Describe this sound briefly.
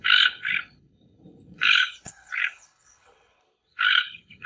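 Toco toucan giving its harsh croaking call.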